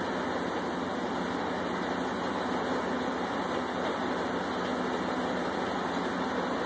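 Land drilling rig's engines and machinery running, a steady loud noise with a low hum underneath.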